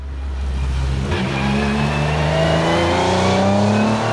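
Metro 6R4 Group B rally car's 3.0-litre V6 engine running low and steady, then from about a second in accelerating, its note climbing steadily in pitch.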